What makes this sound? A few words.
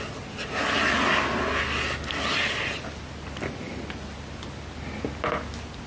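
spatula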